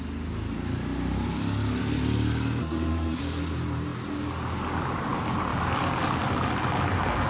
Bissingen an der Teck - Street setting, church bell.
Bissingen was visited by R. M. Schafer and his team in 1975, in the course of 'Five Village Soundscapes', a research tour through Europe. So I was very curious to find out what it sounds like, now.
[Hi-MD-recorder Sony MZ-NH900, Beyerdynamic MCE 82]
Bissingen, Germany